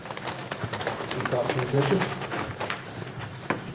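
Low, indistinct talk from people in a meeting room, with scattered small clicks and rustles.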